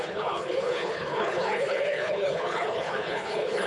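Crowd chatter: many people talking at once in a large, reverberant room, steady throughout.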